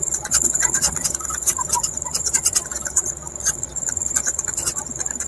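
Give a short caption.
Small spoon beating a raw egg in a miniature terracotta bowl: rapid, irregular clicks and scrapes of the spoon against the clay.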